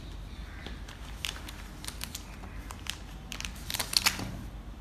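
Plastic packets and other bag contents crinkling and rustling as they are handled, with a few light knocks; the busiest handling comes about four seconds in.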